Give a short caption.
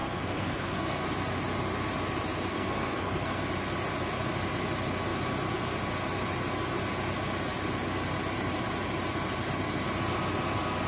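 First-generation Generac home standby generator engine running steadily under its mechanical governor, with a steady hum, while the generator puts out about 240 volts.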